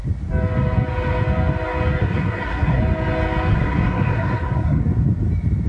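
Union Pacific locomotive air horn sounding one long, steady multi-tone blast of about four seconds, starting about half a second in, as the train approaches the grade crossing. A steady low rumble runs underneath.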